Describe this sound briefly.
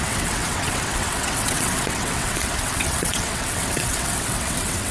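Steady rain falling, with scattered single drops standing out as sharp ticks.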